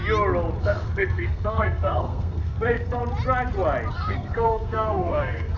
S Cliff, Bridlington, UK - race the waves ...
race the waves ... beach straight line racing ... motorbikes ... cars ... vans ... flat beds ... americana ... xlr sass on tripod to zoom h5 ...